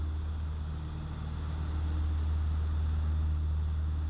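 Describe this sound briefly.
Cabin drone of a twin-engine propeller plane's engines and propellers in cruise, a steady low hum.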